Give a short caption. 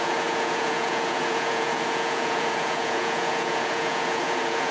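Steady hum and hiss of running bench test equipment.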